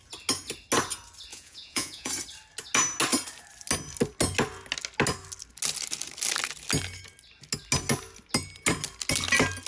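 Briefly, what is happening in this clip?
Cleavers chopping the pointed tips off small sea snail shells on a wooden board: irregular sharp chops and knocks. Loose shells clink and rattle as they are tossed into a plastic basin and scraped across the board, with a few longer rattling stretches.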